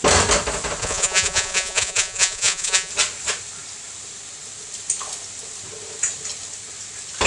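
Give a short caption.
Cooked pasta being strained at a kitchen sink.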